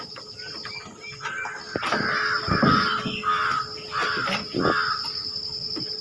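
A crow cawing repeatedly, about five caws in quick succession starting about one and a half seconds in, over scattered sharp clicks and knocks.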